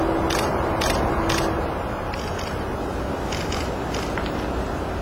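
Camera shutter firing: four sharp clicks about half a second apart, then a few fainter clicks near the end, over steady outdoor background noise.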